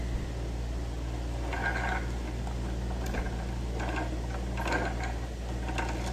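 Steady low hum, with a few brief rustles of cloth and thread being handled during hand sewing.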